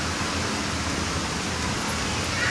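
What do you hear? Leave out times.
Steady rushing noise of the electric air blowers that keep the inflatables up, with a low hum underneath.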